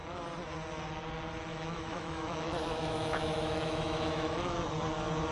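Autel EVO II drone with low-noise propellers flying low: a steady hum of several propeller tones that shifts up and down in pitch a few times as it moves, growing louder as it goes.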